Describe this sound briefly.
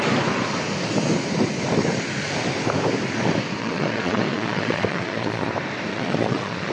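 Wind rushing and buffeting over an action camera's microphone as a bicycle rides along, with frequent small knocks and rattles from the ride.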